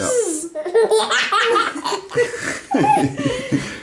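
A six-month-old baby laughing in a run of repeated bursts that starts suddenly and goes on for nearly four seconds.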